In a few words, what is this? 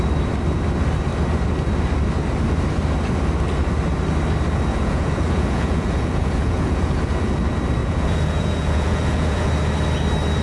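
fire engine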